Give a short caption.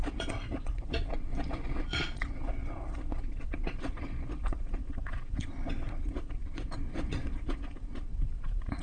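Close-miked chewing of a hibachi chicken, steak and vegetable meal, with an eating utensil clinking sharply against the dish several times.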